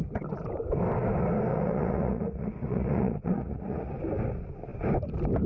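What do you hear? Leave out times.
Muffled rushing and churning of surf water picked up by a camera held underwater in the shallows, with a few short knocks.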